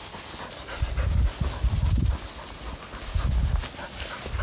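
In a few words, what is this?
dog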